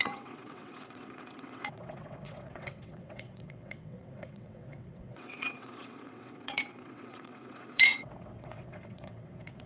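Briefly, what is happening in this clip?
A silicone spatula stirring risotto in a stainless steel pot: quiet wet stirring with a handful of sharp taps of the spatula against the pot.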